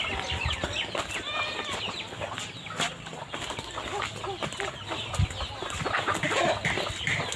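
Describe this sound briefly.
Domestic chickens clucking and calling, many short chirps and clucks throughout.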